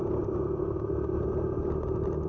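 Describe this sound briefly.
Motorcycle engine running steadily while being ridden, its note shifting a little as it speeds up and slows.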